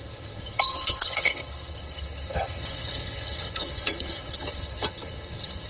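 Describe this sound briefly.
Hand-handling sounds from setting a bamboo-and-knife snake trap.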